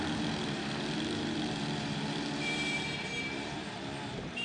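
Single-cylinder motorcycle engines running hard under load: a Suzuki GS 150 and two 70cc Unique motorcycles pulling against each other on a rope. The engine sound eases down somewhat in the second half.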